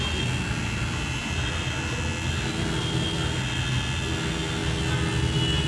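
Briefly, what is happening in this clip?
Coil tattoo machine buzzing steadily as its needle works ink into artificial practice skin.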